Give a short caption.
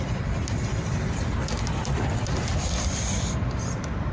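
Wind rumbling on the microphone.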